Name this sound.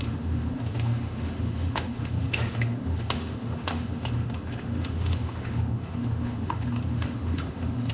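frying pan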